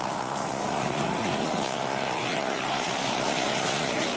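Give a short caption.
A pack of flat-track racing motorcycles running hard together on a dirt oval, their engines blending into one dense, continuous drone.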